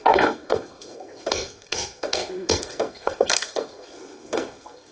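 Hammer cracking walnut shells on a folded towel: about six sharp knocks in the first three seconds, then lighter clicks of broken shell as the pieces are picked apart.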